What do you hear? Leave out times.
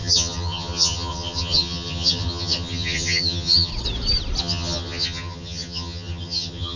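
Many small birds chirping and singing in a dawn chorus, with short whistled notes and trills.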